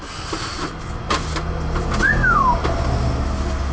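A short whistle about two seconds in, one note that starts high and slides down in pitch, over a low steady hum and a few light knocks.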